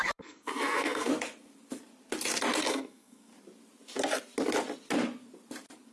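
Scratching and clattering in irregular bursts: about five clusters of sharp clicks and scuffling with quiet gaps between them.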